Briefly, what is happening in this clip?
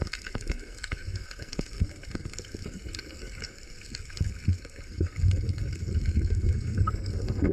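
Water sloshing and gurgling close to the microphone, with many scattered knocks and clicks.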